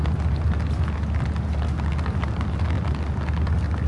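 Steady rain, with many small drops ticking close by at an irregular pace, over a low steady rumble.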